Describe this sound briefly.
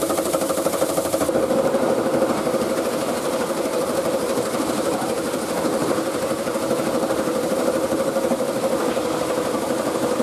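Plastic crushing machine running and grinding scrap plastic into flakes: a steady mechanical clatter over a humming tone.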